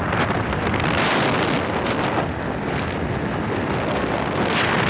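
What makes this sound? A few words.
wind noise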